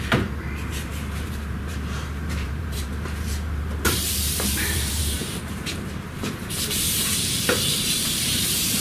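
A steady hiss of rushing air starts suddenly about three and a half seconds in and grows louder about six and a half seconds in, over a low hum that stops midway. A few light knocks sound along the way.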